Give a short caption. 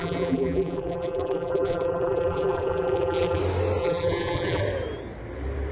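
Motor vehicle engine running under load.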